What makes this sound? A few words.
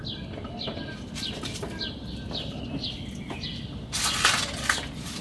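bird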